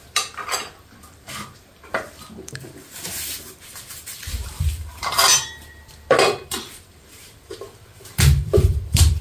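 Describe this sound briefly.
Dishes and cutlery clinking and clattering at irregular intervals as a meal is cleared away.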